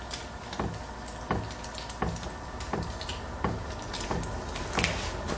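XVentures portable diesel heater starting up: its fuel pump ticking steadily, about three ticks every two seconds, over the steady hum of its fan.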